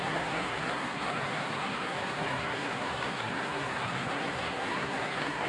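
Heavy rain falling on a water-covered road: a steady, even hiss.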